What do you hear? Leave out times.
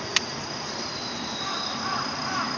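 Outdoor dusk ambience: insects trilling steadily in high thin tones.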